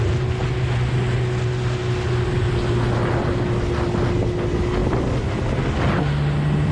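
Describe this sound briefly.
Two-stroke 20 hp Evinrude outboard on a small hydroplane, with water rushing along the hull. The engine is throttled back from speed and runs at part throttle, its pitch rising and wavering.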